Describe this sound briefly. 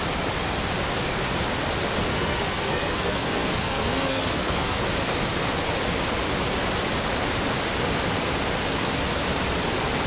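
Steady rush of falling water from the Iguazu Falls' cascades, an even noise that holds constant throughout.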